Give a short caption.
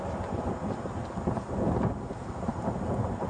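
Wind buffeting the camcorder microphone: a loud, uneven rumble that rises and falls with the gusts, with scattered knocks.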